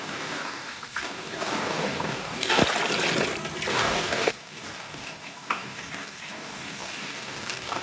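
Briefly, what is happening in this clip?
Water poured in a stream from a bucket into a large bowl of flour, gushing and splashing.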